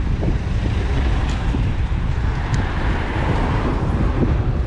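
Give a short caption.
City road traffic, cars and trucks passing, under a constant low rumble of wind and road noise on a bicycle-mounted action camera's microphone.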